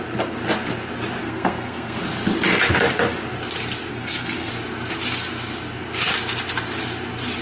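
Hands scrubbing and squeezing a shampoo-lathered closure wig in a plastic salon shampoo bowl: wet rubbing and squishing with scattered clicks, louder scrubbing about two and a half seconds in and again about six and a half seconds in.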